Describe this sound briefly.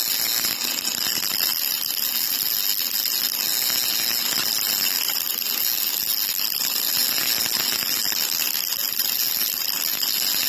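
Cobot-held MIG welding torch running a continuous arc along a vertical seam on a steel column, a steady crackling hiss with spatter.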